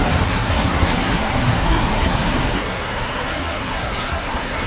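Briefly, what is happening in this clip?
Muddy floodwater rushing in a flash flood, a steady noisy wash of water.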